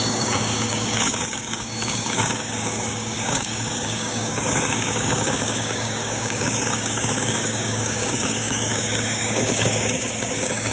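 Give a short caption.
Vacuum cleaner running steadily with a crevice tool on carpet, a constant motor hum and airflow hiss, with scattered clicks and rattles as sequins and small bits are sucked up.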